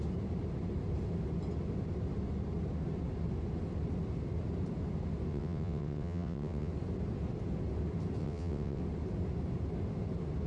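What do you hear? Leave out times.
Steady low cabin noise of a jet airliner cruising at altitude.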